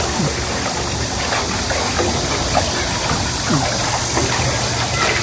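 Pool water trickling and lapping as a small terrier paddles through it, with a steady low hum underneath.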